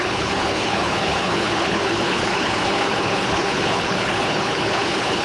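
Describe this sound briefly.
Loud, steady cabin noise inside a running city bus: engine and road noise, with a thin steady whine throughout.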